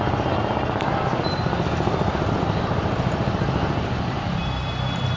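Train 18 (Vande Bharat Express) electric trainset approaching at speed: a steady rumbling running noise with a rapid flutter, and a faint thin high tone entering near the end.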